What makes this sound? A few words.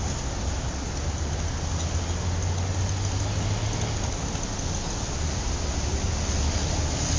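traffic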